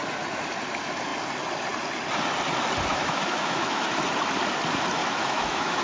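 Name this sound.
creek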